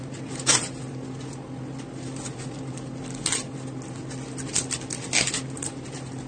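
Wrapping paper around a flower bouquet rustling and crinkling as it is handled and turned, in a few short rustles, the loudest about half a second in, with more around four and a half seconds in. A steady low hum runs underneath.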